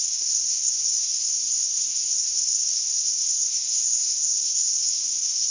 Te Mata, Waikato, New Zealand - Cicadas in the Coromandel Forest Park
Surrounded by cicadas between Te Mata and the Coromandel Forest Park.
Recorded in stereo with two LOM Usi Pro.